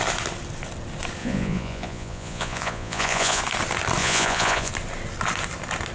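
Clear plastic bag of sugar and salt scrub crinkling as it is handled and put down, with a busier run of crinkles about three to four seconds in.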